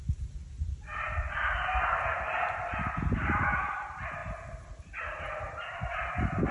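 A pack of beagles baying on a running rabbit's track, many voices overlapping in two long stretches of a few seconds each, the hounds bringing the rabbit back around. Low rumble and knocks come from wind and handling on the microphone.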